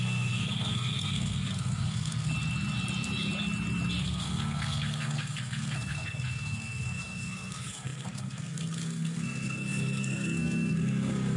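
An engine runs steadily with a low hum, growing louder near the end. Tap water pours into a tub underneath it.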